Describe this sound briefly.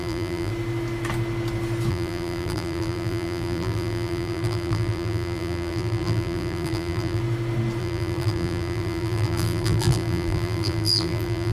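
Scattered clicks of a computer mouse and keyboard over a steady low electrical hum.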